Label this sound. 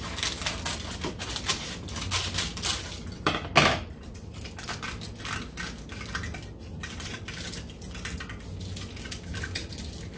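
aluminium foil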